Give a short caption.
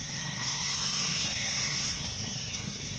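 Corded electric drill boring pilot holes in timber, its whine rising and falling in pitch as the trigger is squeezed and released, over the steady buzz of a small engine running.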